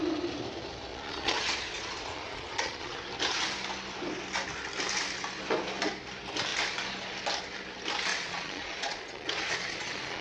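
Die-cast metal toy cars clattering along a plastic toy race track in a run of short rattles, with a faint steady hum from about three and a half seconds in.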